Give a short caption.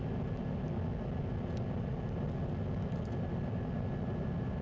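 Steady, loud cabin noise of an Airbus A330-300 in flight, heard from a window seat next to its Pratt & Whitney PW4000-series turbofan: the engine's drone and the rush of air, with a thin steady whine on top.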